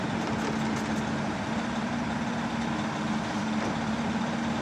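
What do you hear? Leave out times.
Heavy diesel engine of an excavator log loader running steadily as it works its grapple beside a log truck, a loud, even drone throughout.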